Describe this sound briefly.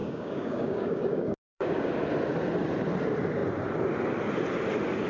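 Steady jet noise from Blue Angels F/A-18 Super Hornets flying their display.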